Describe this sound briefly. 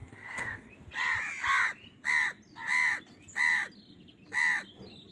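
House crows cawing while competing over food.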